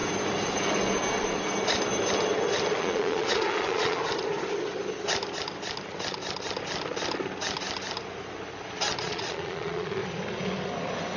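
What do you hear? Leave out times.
Airsoft rifle, a Tokyo Marui SCAR, firing sharp cracking shots.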